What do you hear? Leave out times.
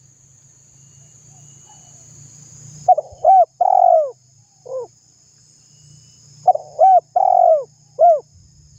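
Spotted dove cooing.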